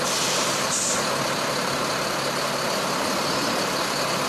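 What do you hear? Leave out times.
Diesel engines of a line of military trucks idling steadily.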